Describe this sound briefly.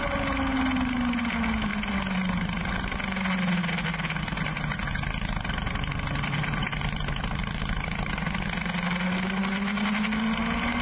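Kawasaki ZX-12R's inline-four engine under load on track, its pitch rising and falling as the rider accelerates and backs off through the corners.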